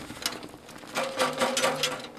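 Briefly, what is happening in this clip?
Portable metal wood stove being tipped and shaken to dump its ashes: irregular metallic knocks, rattles and scraping.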